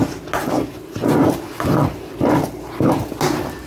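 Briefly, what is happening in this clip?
A spoon stirring thick maize porridge (soor) in a stainless steel pot.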